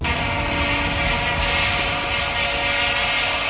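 Vuvuzelas blaring together in a steady, dense drone of many plastic horns. It starts a moment in, after a brief silence, and holds without a break.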